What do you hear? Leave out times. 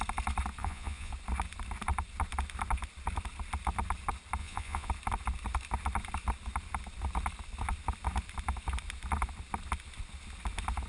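Mountain bike riding over a rough dirt trail: a dense, uneven clatter of the bike rattling over bumps and roots, over a steady low rumble.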